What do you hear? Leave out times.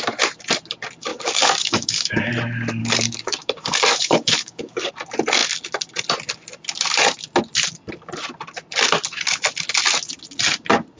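Plastic wrapping crinkling and tearing in uneven bursts, with sharp clicks and rustles of card boxes being handled, as sealed trading-card boxes are opened.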